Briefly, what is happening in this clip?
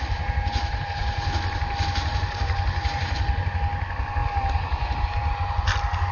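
Plastic buckets and lids being handled, giving a few light knocks and rustles. Under them runs a steady low rumble with a constant thin hum.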